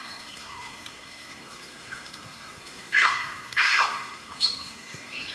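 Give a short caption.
Birds chirping and calling in short scattered bursts over a faint steady background hiss.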